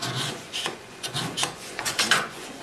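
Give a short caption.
Round file rasping inside a narrow slot in a pine board.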